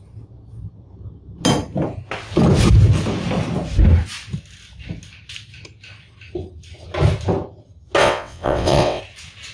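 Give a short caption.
Handling noise at a work surface: a paper template rustling and a scatter of sharp knocks as a small metal block and a marker are set down and moved on the bench, coming in irregular clusters with quiet gaps between them.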